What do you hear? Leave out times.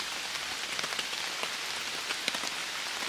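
Torrential rain pouring steadily, with scattered louder drops striking close by.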